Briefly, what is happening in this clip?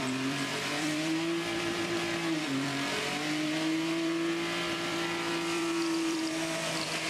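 Nissan Skyline GT-R doing a burnout: the engine is held at high revs with the rear tyres spinning and hissing.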